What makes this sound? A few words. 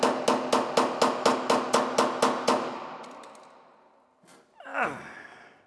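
hammering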